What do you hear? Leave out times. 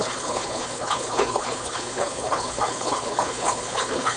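Aquarium water bubbling and gurgling steadily, with dense small splashing crackles, over a low steady hum.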